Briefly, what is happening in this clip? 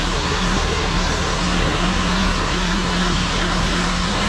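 Oliver 1850 tractor engine running steadily while its hydraulic pump pumps the hydraulic oil down and out through a hose into a bucket.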